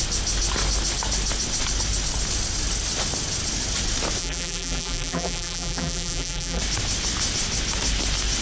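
Jungle ambience of insects chirring in a fast, even pulse, with scattered light clicks and taps.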